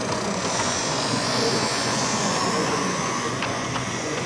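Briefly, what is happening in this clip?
Large-scale model tram running along its track.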